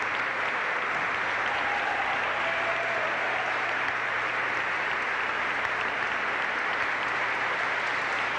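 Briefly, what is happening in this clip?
A large crowd applauding steadily, a dense unbroken clapping that holds at the same level throughout.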